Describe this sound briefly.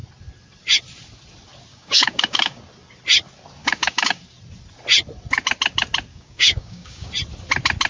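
A bird-trapping lure recording of mixed moorhen (mandar) and snipe (berkik) calls: quick clusters of short, sharp calls repeated over and over with brief pauses between them.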